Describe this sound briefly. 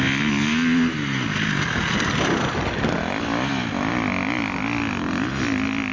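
Enduro dirt-bike engines revving in quick throttle bursts, the pitch rising and falling rapidly as riders pick their way up a rocky trail.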